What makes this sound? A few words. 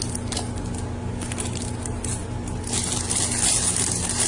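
wrapping paper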